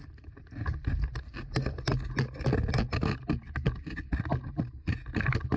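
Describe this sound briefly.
Action camera scraping and knocking against the rock walls of a narrow dry-well shaft: a dense run of irregular clicks and scrapes over a low rumble.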